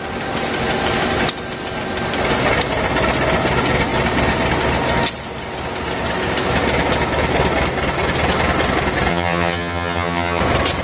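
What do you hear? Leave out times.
Diesel-electric freight locomotive hauling a train of tank wagons.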